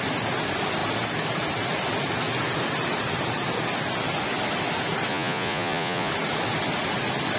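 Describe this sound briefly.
Shallow mountain stream running over rocks: a steady hiss of rushing water.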